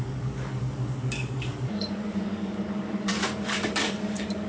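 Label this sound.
kitchen tongs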